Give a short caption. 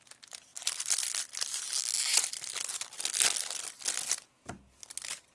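Foil wrappers of 2024 Topps Series 2 baseball card packs crinkling and tearing as the packs are ripped open and handled, in irregular spells with short pauses.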